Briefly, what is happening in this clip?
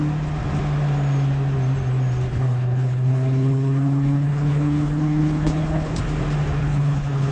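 Race-prepared MINI's engine heard from onboard at racing speed. Its note climbs under acceleration and falls back several times with gear changes and corners.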